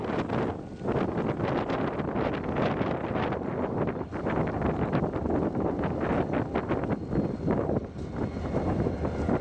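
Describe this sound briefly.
Freight train led by a diesel locomotive passing close by.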